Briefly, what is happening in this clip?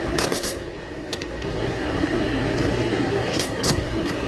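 Stick-welding arc from a repaired Izumi MAX 120 inverter welder being struck on a scrap pipe: a few short crackles as the electrode touches the work.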